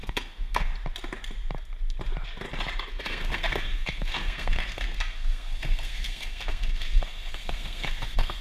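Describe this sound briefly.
Irregular sharp cracks and ticks of airsoft gunfire and BB hits during an indoor game, over a steady low hum.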